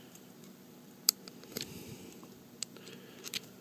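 Small hard-plastic action-figure parts clicking as a toy gun is pulled apart by hand: one sharp click just over a second in, then a few fainter clicks.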